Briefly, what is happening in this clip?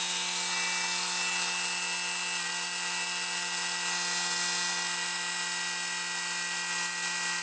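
Belt grinder running steadily with a whine, a hardened 1095 steel knife blade held against its abrasive belt.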